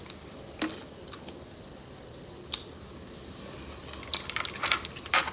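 Close-up chewing of snow crab meat: scattered wet mouth clicks and smacks, sparse at first and busier from about four seconds in.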